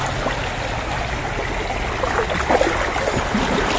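Shallow, clear river water flowing and trickling steadily over stones, with a few brief louder splashy bits a little past halfway.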